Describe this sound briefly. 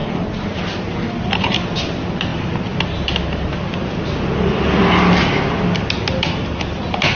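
Scattered light clicks and taps of hands fitting a motorcycle battery's terminal connections.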